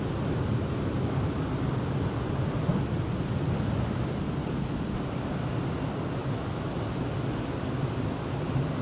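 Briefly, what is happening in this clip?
Steady rush of water from a waterfall pouring over rocks.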